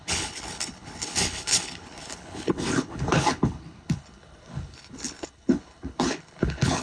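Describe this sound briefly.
Hands working soft bread dough on a metal tray: irregular short slaps and pats as the dough is torn into portions and shaped.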